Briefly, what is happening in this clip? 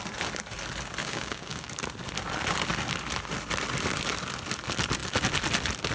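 Plastic zipper-lock freezer bag crinkling continuously as it is squeezed and kneaded by hand, working flavored drink-mix powder into the bait chunks inside.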